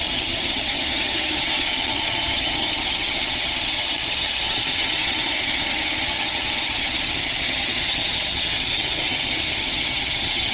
Heavily processed noise
Mucking about throwing a lot of filters and effects onto white noise.